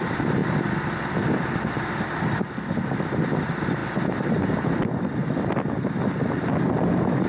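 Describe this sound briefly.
Workover rig's engine running steadily as the rig hoists a casing jack on its line.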